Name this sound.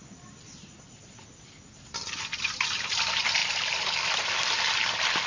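pouring water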